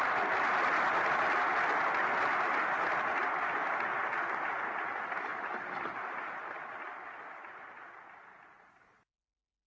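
A large crowd applauding, a dense, even clatter that slowly fades and then cuts off to silence near the end.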